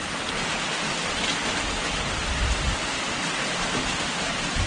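Steady, even hiss like rain falling, with a couple of faint low thumps, about two and a half seconds in and near the end.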